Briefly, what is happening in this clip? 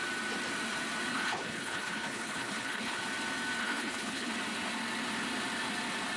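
Automated log sawmill running and sawing through a log: a continuous loud mechanical noise with a steady high whine held at one pitch.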